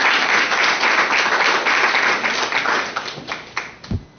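Audience applauding, fading out after about three and a half seconds, followed by a single low thump near the end.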